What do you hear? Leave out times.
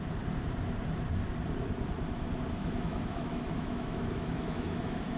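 Steady background hum with a few brief taps and knocks from handling small copper wire and pliers on a tabletop.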